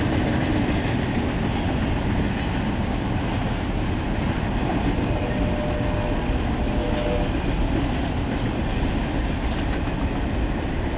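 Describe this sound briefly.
Double-stack container train's well cars rolling past: a steady rumble of steel wheels on rail, with a few brief faint squeals.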